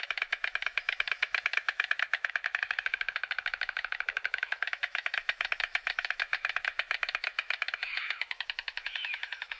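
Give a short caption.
White stork bill-clattering.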